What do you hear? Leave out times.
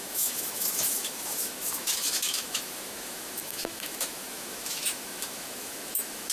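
Scattered clicks, knocks and rustles of things being handled.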